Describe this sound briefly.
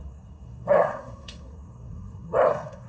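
A dog barking.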